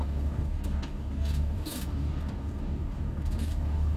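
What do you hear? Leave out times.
Steady low rumble of a vehicle driving over a rough, bumpy road, heard from inside.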